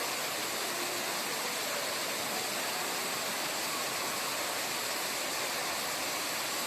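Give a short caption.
Indoor fountain's water jets splashing back down into its pool: a steady rush of falling water.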